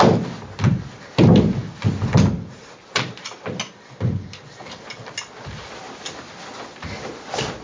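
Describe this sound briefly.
Shoes and clothing being pulled off and dropped onto a stage floor: a string of irregular thumps and knocks, with cloth rustling between them.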